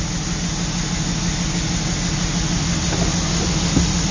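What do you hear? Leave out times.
Common-rail 5.9 Cummins inline-six diesel idling steadily just after its first start following injector reinstallation, heard first from inside the cab.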